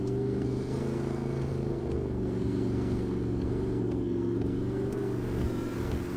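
Toyota LandCruiser 70-series 4.5-litre V8 turbo-diesel running through a 3-inch aftermarket exhaust at low, fairly steady revs while driving, heard up close from beneath the vehicle near the exhaust tip.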